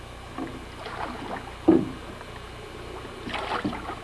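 Aluminum boat being pushed along with a wooden paddle and a pole: faint splashes and scrapes, with one sharp knock about two seconds in.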